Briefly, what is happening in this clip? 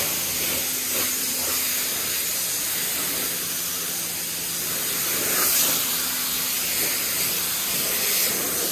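High-pressure water jet from a self-serve car wash wand hissing steadily as it sprays a car's body.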